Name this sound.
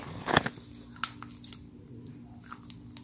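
plastic bag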